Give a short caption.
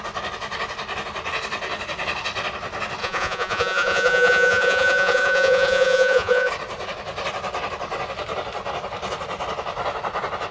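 Narrow-gauge Hunslet quarry saddle-tank steam locomotive working hard up a gradient with its passenger train, steam exhaust and wheels on the rails running steadily.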